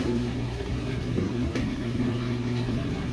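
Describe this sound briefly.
A household appliance's electric motor hums steadily, with a few light knocks.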